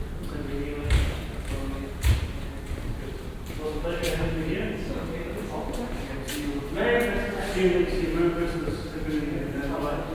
Limburg an der Lahn, ICE station - entrance hall ambience
ICE station Limburg, entrance hall ambience. this is a quite strange station, no shops, bars, cafes etc., just a quickly built hall, very uncomfortable, mainly for commuters. some high speed trains from Cologne to Frankfurt stop here, connecting the country side with the centers.
(Sony PCM D50, OKMII)